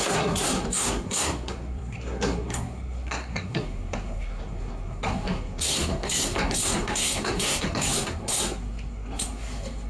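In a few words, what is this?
ratchet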